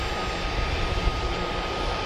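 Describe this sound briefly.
Boeing CH-47F Chinook's twin turboshaft engines running with both rotors turning on the ground: a loud, steady turbine roar with a constant high whine.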